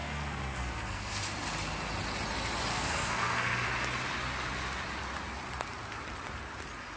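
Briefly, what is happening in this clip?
A motor vehicle passes on the wet road.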